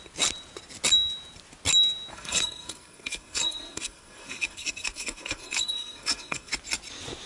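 Hatchet chopping and splitting thin sticks into kindling: a series of sharp chops, each with a short metallic ring from the hatchet head, roughly one a second at first, then a run of quicker, lighter taps.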